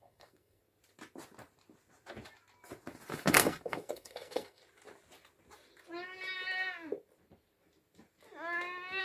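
Scattered light rustles and taps, with a brief loud rustle about three seconds in. Then an oriental cat meows twice, two long drawn-out calls of about a second each, the second a little longer, each dropping in pitch at the end.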